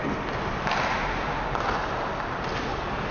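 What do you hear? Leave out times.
Ice hockey play on a rink: a steady scraping noise of skates and arena sound, with a few sharp knocks from sticks, puck or boards.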